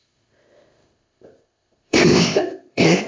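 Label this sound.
cough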